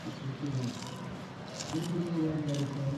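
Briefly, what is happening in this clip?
Filleting knife slicing through a luderick's flesh along the backbone, soft and wet, with a few faint clicks.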